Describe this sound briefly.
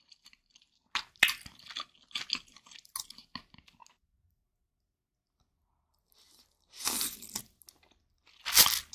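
Close-miked chewing of soft instant noodles and sliced beef: wet, clicky mouth sounds in long runs with short breaks.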